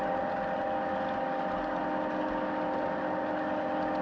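G-scale model diesel locomotive running along the track, heard close up: a steady motor-and-gear hum made of several held tones over rolling wheel and track noise.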